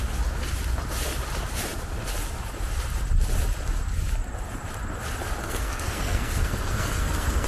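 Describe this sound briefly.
Wind buffeting the microphone as a steady low rumble, with faint irregular rustles of footsteps through tall dry weeds.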